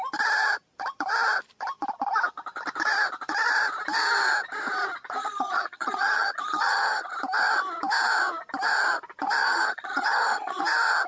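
White-breasted waterhen calling loudly, one call repeated about twice a second, with faster chattering at the start and again near the end.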